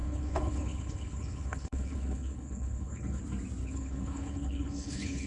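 Outdoor river-bank ambience: a steady high insect drone over a low rumble, with a few faint chirps near the end.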